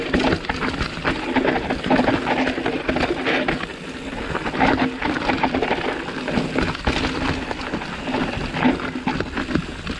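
Custom 29-inch hardtail mountain bike descending a steep, rooty dirt trail: tyres rolling over dirt and roots, with a dense run of knocks and rattles from the bike over the bumps.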